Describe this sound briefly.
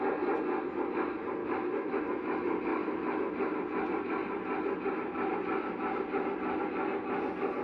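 Lionel O-gauge model trains running on the layout track: a steady rolling rumble of wheels and motors that keeps on without a break.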